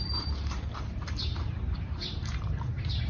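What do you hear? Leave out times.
Close-miked chewing of fried pork: an irregular run of short, crisp mouth clicks and crunches, over a steady low hum.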